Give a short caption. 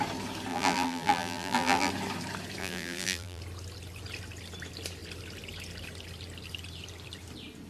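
Water from a hand pump gushing into a steel bowl.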